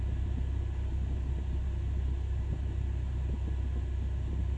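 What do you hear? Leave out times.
Cat 6020B hydraulic mining shovel's diesel power unit running with a steady, deep rumble as the machine travels on its tracks.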